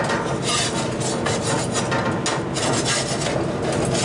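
Rough rubbing and scraping in irregular strokes over a steady hiss, from gloved hands handling the pizza on the grill.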